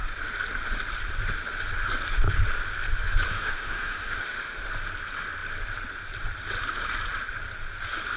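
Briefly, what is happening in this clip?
Whitewater rapids of a swollen river rushing steadily around a kayak, with paddle splashes and a low rumble underneath.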